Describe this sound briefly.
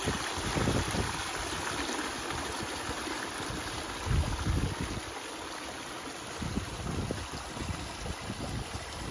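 Water of a rock pondless waterfall splashing and trickling over boulders in a steady rush. Low rumbles of wind on the microphone come and go.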